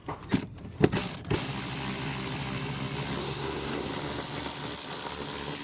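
A few clicks and knocks as a tool is set on the last hidden steering-column mounting bolt. Then, from under one and a half seconds in, a power tool runs steadily for about five seconds, backing the bolt out.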